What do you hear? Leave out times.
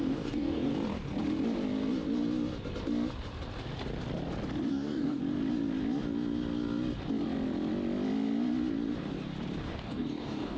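Gas Gas EC 250 two-stroke dirt bike engine under way, revving up and down over and over as the throttle is worked.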